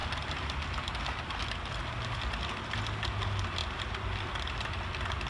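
00 gauge model train running along layout track: a steady rolling rumble from the wheels and motor, with a fast patter of small clicks.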